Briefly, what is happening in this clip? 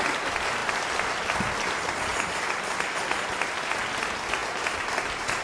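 Audience applauding.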